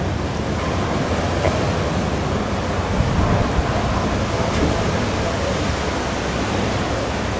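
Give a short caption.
Steady wind blowing across the microphone over the wash of ocean surf, with no distinct events.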